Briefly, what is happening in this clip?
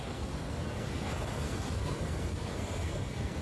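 Rough sea: waves breaking and surf washing in against shoreline boulders, with wind buffeting the microphone.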